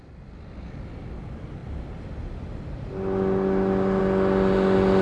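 Motorcycles approaching at speed. A faint rising approach noise gives way, about two and a half seconds in, to a steady engine drone that keeps getting louder as the bikes draw close.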